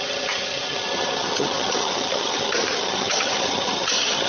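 Sharp metallic clicks and taps from hand work on wiring and fittings inside an armoured vehicle's hull, a few at first and more often in the second half, over a steady electrical hum from the vehicle's electrics, which have just been powered up.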